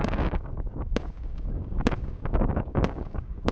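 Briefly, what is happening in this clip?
Aerial fireworks bursting: a run of sharp bangs and crackles at irregular intervals, over a low rumble.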